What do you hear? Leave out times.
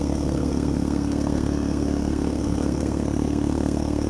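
Steady engine drone and road noise of vehicles travelling along at an even speed, with a group of small motorcycles riding close behind.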